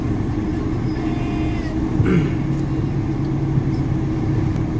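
A van's engine idles steadily, heard from inside the cabin as a low, even hum. There is one short, sharper sound about two seconds in.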